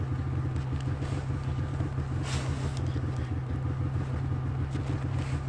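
Snowmobile engine idling steadily, with a snow shovel scraping into packed snow twice, about two and a half seconds in and again near the end.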